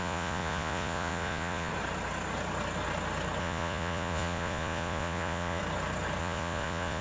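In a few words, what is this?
truck engine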